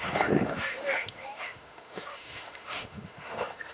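A chocolate Labrador retriever whining in a few short, high, wavering whines, mostly in the first half.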